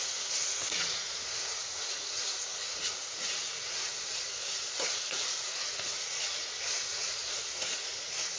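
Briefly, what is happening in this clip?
Onions and ginger-garlic paste sizzling in hot oil in a pressure cooker, fried until the paste loses its raw smell. The hiss is steady, with scattered scrapes and clicks as a perforated metal spatula stirs against the pot.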